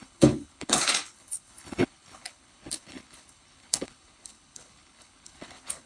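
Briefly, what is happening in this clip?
Small handling sounds.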